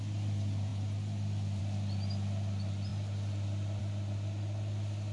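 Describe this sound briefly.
Vehicle engines labouring and revving up and down as trucks and a pickup climb a steep hairpin.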